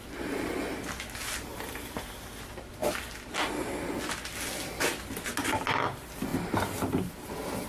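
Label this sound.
lathe chuck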